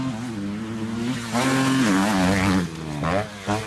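Motocross bike engine revving hard under load up a dirt track. It gets louder about one and a half seconds in, then the revs dip and rise in several quick sweeps near the end, as the bike reaches a jump.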